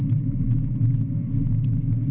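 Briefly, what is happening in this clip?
Steady low rumble of wind and road noise on the camera microphone while riding a recumbent cycle along a highway shoulder.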